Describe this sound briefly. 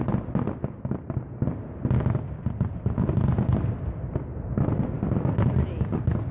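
Fireworks finale barrage.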